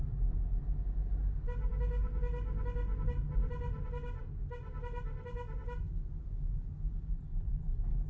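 Vehicle horn sounding two long, steady blasts, starting about one and a half seconds in and stopping about five and a half seconds in, over the steady low rumble of a car's engine and tyres heard from inside the cabin.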